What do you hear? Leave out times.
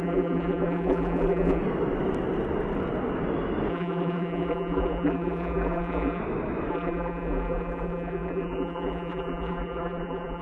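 Subway train running past a station platform. It makes a loud, steady rumble that eases slowly, with faint high steady tones above it.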